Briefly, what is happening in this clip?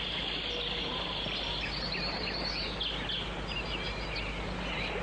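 Birds chirping.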